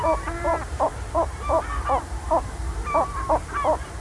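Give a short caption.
Lesser black-backed gull giving its 'choking' call at low intensity.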